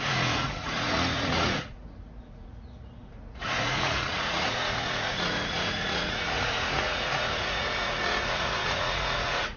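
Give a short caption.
DeWalt cordless reciprocating saw with a 12-inch wood-cutting blade cutting through the roots of a bush root ball.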